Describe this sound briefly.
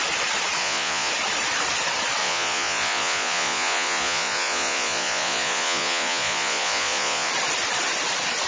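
Waterfall: water spilling over stepped rock terraces in a steady, even rush with no breaks.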